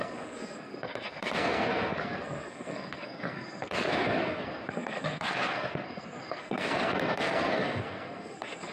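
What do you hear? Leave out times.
Aerial fireworks shells bursting one after another, a dense series of sharp bangs, many in quick succession, with crackling between them.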